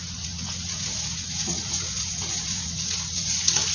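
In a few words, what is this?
frying pan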